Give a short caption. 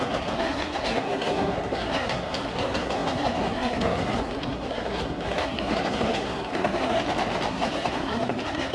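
Small hard pieces rattling inside plastic bottles as they are shaken hard and fast, a dense continuous clatter of clicks.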